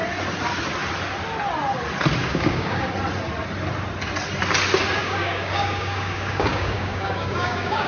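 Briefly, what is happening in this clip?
Ice hockey rink ambience during play: spectators' voices talking in the background, with scattered sharp clacks and knocks of sticks, puck and boards over a steady low hum.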